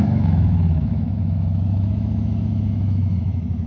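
A vehicle engine idling with a steady low hum, after a short knock right at the start.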